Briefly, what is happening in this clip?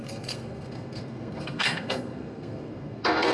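Metal clicks and clanks as the fittings holding a submersible pump on its mast are worked by hand: scattered sharp knocks and small ticks, with a longer scraping clatter.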